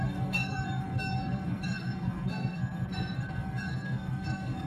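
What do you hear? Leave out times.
Diesel locomotive engine running as it passes slowly.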